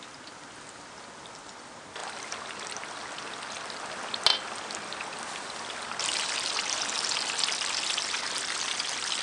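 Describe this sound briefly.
Battered twigim deep-frying in hot oil.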